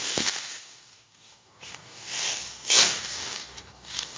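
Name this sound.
leaves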